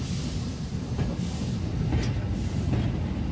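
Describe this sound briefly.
Loose-coupled goods wagons and brake vans rolling past close by: a steady wheel rumble with rapid clickety-clack and clanks over the rail joints.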